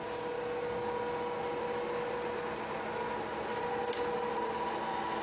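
Zbrojovka BK-5 external cylindrical grinding machine running, with no grinding taking place: a steady hum with a few held tones. A single short click comes about three and a half seconds in.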